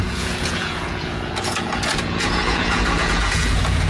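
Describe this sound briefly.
Clicks and handling noises.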